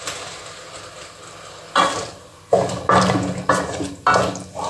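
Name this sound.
spatula stirring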